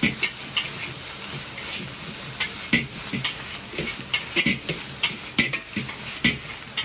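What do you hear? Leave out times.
A metal wok ladle scrapes and knocks against a carbon-steel wok as fried chicken pieces are stirred and tossed, with the food sizzling underneath.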